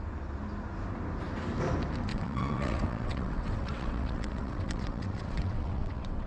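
Kitten crunching dry kibble close to the microphone: a string of small, sharp crunches over the steady low rumble of road traffic, which grows a little louder about one and a half seconds in.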